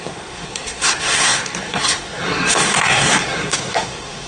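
Several short scraping, rubbing strokes, the loudest about two and a half seconds in, from a steel ruler and hobby knife working strips of masking tape on a plastic cutting mat.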